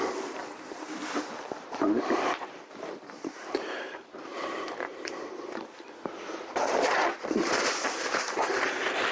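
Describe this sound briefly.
Handling noises from work at the motorcycle's handlebar.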